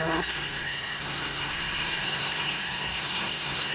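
Gas-powered saw revving up to full speed in the first moment, then running steadily at high revs.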